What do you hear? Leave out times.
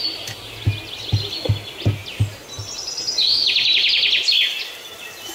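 Songbirds chirping and trilling, a recorded birdsong track.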